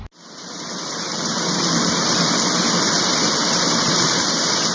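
A steady rushing noise like static or surf, with no voice or tune, starting abruptly at a cut and swelling in over the first second or two.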